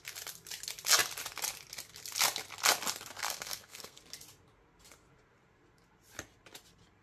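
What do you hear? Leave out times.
Foil wrapper of a Pokémon TCG Brilliant Stars booster pack being crinkled and torn open by hand.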